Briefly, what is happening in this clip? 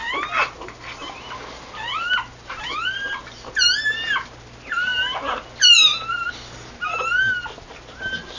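Three-week-old puppies squeaking and whining while nursing, a quick string of short rising cries.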